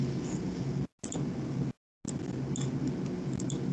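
A few faint, sharp computer clicks over a low steady hum. The background cuts out abruptly twice, briefly.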